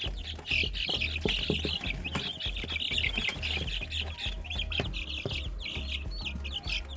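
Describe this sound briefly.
A brood of young Australorp and Dominant cross chicks peeping continuously, many short high cheeps overlapping, with a few louder bursts.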